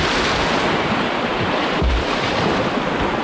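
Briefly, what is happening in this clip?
Steady rush of whitewater in a shallow river rapid.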